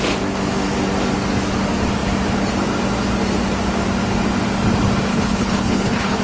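A small electric motor running steadily with an even, low hum.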